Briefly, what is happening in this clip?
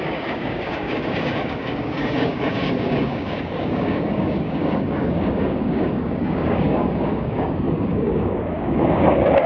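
Low-flying F-35 Lightning stealth fighter passing overhead.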